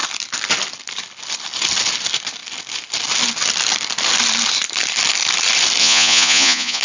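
Thin clear plastic packaging bag crinkling and rustling as it is handled and a squishy toy is worked out of it. The crinkling grows louder about halfway through.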